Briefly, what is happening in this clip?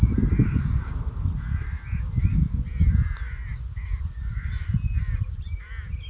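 Wind buffeting the microphone with a loud, uneven low rumble, while birds call repeatedly in the background with short harsh calls.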